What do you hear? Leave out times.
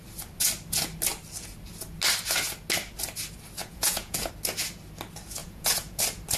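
A deck of tarot cards shuffled by hand: many quick, irregular flicks and swishes of cards sliding over one another.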